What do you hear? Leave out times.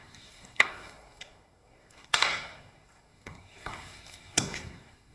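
Working the plastic nuts on the tank bolts under a ceramic toilet cistern: irregular clicks, knocks and scraping of plastic against ceramic.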